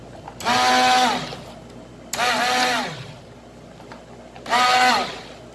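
Handheld immersion blender pulsed three times in a stainless steel bowl of thick cream, each burst under a second long. The motor whines up to speed and winds down each time.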